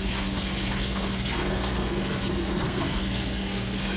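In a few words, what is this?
water tap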